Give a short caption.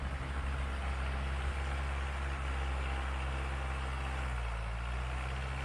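Case 580C backhoe-loader's engine running under load as the machine works back and forth, pushing dirt with its front loader bucket.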